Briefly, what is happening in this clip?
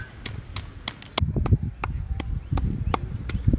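Wooden pestle pounding salt and red chili in a small mortar.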